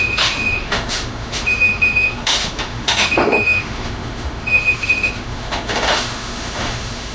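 Oven timer beeping, the signal that the set time is up: four short groups of high beeps about a second and a half apart, then stopping. A few knocks and clatters of handling come in between.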